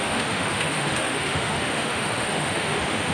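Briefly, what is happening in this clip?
Steady rush of a river or stream running close by.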